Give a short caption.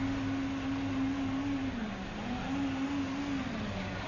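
Countertop blender motor running hard.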